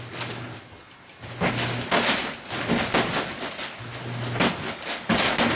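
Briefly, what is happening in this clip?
Rustling and scratching of a fabric pop-up play tent as a cat inside claws and bats at it: quick scrapes in clusters, some sharp and loud.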